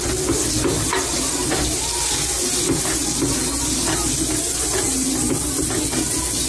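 Margarine sizzling as it melts in a hot nonstick frying pan, with a utensil pushing the pat around and a few light clicks against the pan.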